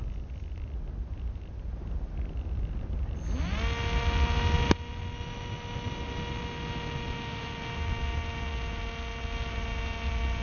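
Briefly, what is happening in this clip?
Multiplex Easy Star's electric motor and propeller, heard from a camera on board the plane.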